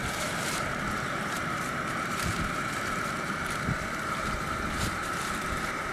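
Wind rumbling on the microphone over a steady, even hiss, with a few short bird chirps near the end.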